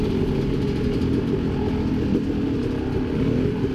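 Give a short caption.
Dirt bike engine running while being ridden, its pitch rising and falling as the throttle is opened and rolled off.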